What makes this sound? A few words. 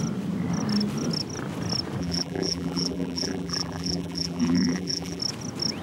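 insects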